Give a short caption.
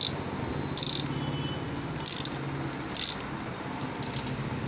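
Irregular sharp ratchet-like clicks from a bicycle being assembled, over a steady background hiss.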